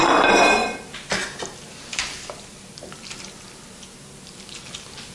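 A short clatter of kitchenware with a brief metallic ring, then a few faint clicks and soft squelches as creamy fettuccine is lifted out of a stainless steel skillet with metal tongs.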